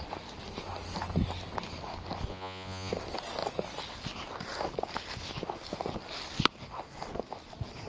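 Footsteps of a person walking on a paved path: a run of light, irregular steps, with one sharper, louder click near the end.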